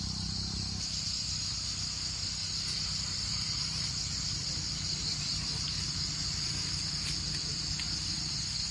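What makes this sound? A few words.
engine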